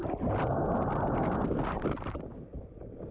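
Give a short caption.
Wind and sea noise on an action camera aboard an offshore fishing boat.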